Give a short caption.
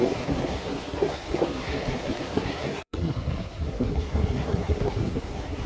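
Wind buffeting the microphone in uneven gusts, with surf in the background.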